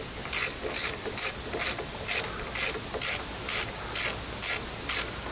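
Hand socket ratchet clicking steadily, about two clicks a second, as it cranks a lag screw down into a wooden beam.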